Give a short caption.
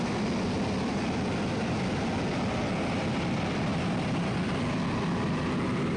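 Diesel engine of a SANY SR155C piling rig running loud and steady at full speed, heard up close at its open engine compartment, just started after an engine oil and filter change.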